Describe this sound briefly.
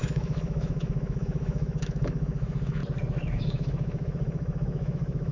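Boat's outboard motor running steadily at an even low pitch, with a few faint knocks and clicks over it.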